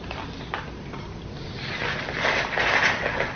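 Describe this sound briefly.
French fries being shaken out of a paper takeout box onto a plate: a few light taps.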